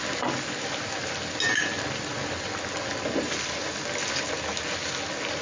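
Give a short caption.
Moshlai pitha (spiced rice-flour cakes) deep-frying in hot oil, a steady bubbling sizzle. A few sharp clicks of a slotted spoon against the pan come through as the cakes are turned.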